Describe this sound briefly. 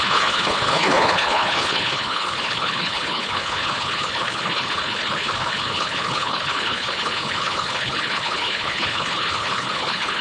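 Delivery truck engine idling steadily, with two louder stretches, each holding a pair of peaks, as the truck drives over the plastic water heater pans and rolls back.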